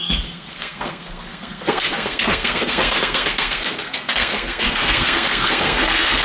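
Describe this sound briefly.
Pigeons flapping their wings in a loft as they are caught by hand.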